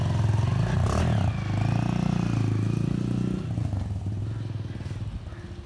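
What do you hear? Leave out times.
Hero Karizma ZMR motorcycle's single-cylinder engine revving and pulling away.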